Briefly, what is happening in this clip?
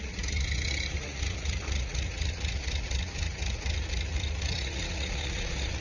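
A crane's diesel engine running steadily under the load of hoisting a tractor.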